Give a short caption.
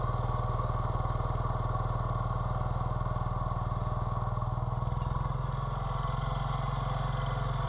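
Tobata walk-behind micro-tractor engine running steadily under load while it tills a lettuce bed into the soil.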